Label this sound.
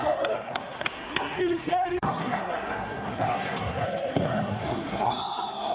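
basketball game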